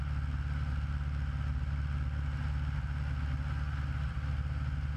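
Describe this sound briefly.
An Aeronca light plane's engine and propeller running in steady flight, an unbroken drone with no change in pitch.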